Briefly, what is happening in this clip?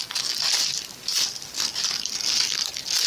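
Clear plastic bag around a squishy toy crinkling and rustling as it is handled, in irregular bursts with a few sharper crackles.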